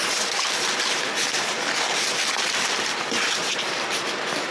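Packaging rustling and crinkling with many small crisp clicks as items are rummaged out of a bag by hand.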